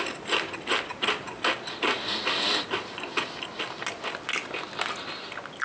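Someone chewing thin potato chips with the mouth closed: a steady run of soft crunches, about two or three a second, getting fainter as the chip is chewed down. A brief sharper sound comes near the end.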